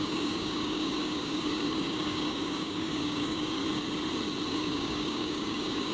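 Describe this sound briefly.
Hot-air fluid-bed coffee roaster (Cafemasy) running, its blower making a steady rushing whir as it tosses green coffee beans around the glass roasting chamber. The beans are still pale, which marks the early drying stage of the roast.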